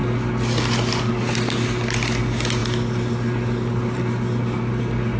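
A cardboard box of cornstarch being handled, with light rustling and a few sharp taps about a half to two and a half seconds in and one more tap near the end, over a steady low hum.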